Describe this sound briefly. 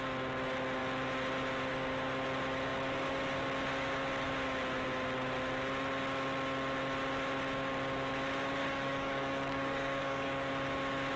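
Motor and propeller of a scratch-built FPV flying wing, heard through its onboard camera: a loud, steady drone over rushing air.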